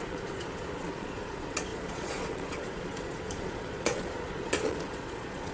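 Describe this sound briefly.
A metal spoon clicking and scraping against a nonstick pan while it moves pieces of fish curry.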